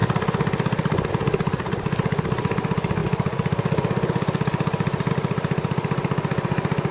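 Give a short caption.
Boat engine running steadily, an even, continuous sound that holds the same pitch throughout.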